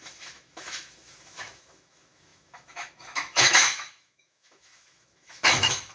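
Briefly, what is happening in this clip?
Kitchen clatter: a run of light knocks and clinks.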